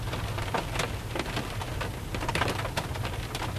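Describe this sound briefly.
Light rain falling on a 2001 Pontiac Grand Prix, heard from inside the car: a steady patter with many scattered sharper drop impacts, over a steady low hum.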